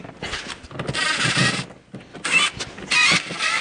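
Cordless drill or driver whirring in three short bursts, a longer one about a second in and two shorter ones near the end, as it works the front screws holding a snowmobile hood.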